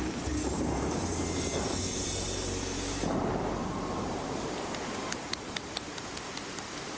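Bellagio fountain's water jets firing in a heavy rushing surge, with a second, bigger surge about three seconds in. The falling spray then settles into a quieter, rain-like hiss toward the end.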